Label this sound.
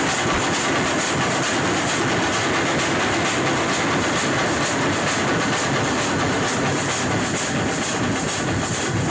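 drums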